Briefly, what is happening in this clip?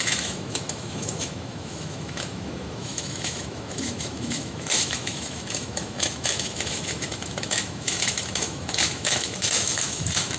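Small plastic pearl beads and sequins clicking and rattling against each other and the dish as fingers sprinkle them and press into the heap.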